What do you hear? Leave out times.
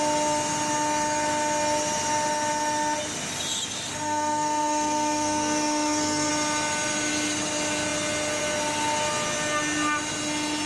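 Practical CNC router's 1.7 kW spindle turning an 8 mm single-flute up-spiral carbide bit at 20,000 rpm, cutting through 1-inch HDPE sheet at 150 inches per minute, with the vacuum table's two Gast R7100 regenerative blowers running underneath.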